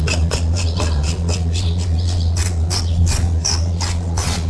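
Oil filter housing cap on a VW GTI Mk7 engine being screwed down by hand: a run of light, irregular clicks and scratches from the cap turning on its threads, over a steady low hum.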